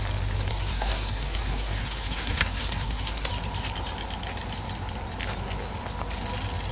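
Level crossing warning signal sounding while the barriers are down, with fast bicycle freewheel ticking in the middle as a bicycle coasts up to the barrier.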